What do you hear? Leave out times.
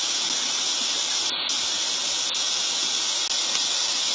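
Steady hiss that starts and cuts off abruptly.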